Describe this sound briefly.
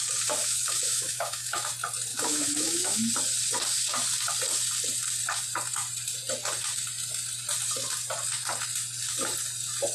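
Mushrooms frying in hot oil in a frying pan, sizzling steadily, while a wooden spatula stirs them with frequent short scrapes and taps against the pan.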